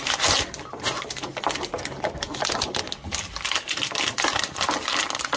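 Plastic bag of shredded mozzarella crinkling as it is handled, with irregular crackles.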